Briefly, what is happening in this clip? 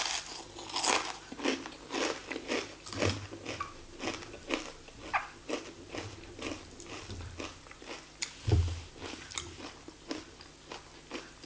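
A person eating close to the microphone.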